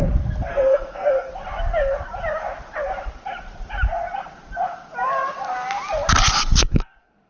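A pack of beagles baying in quick, overlapping calls while running a rabbit. Near the end come three loud sharp bangs close together, and then the sound cuts off suddenly.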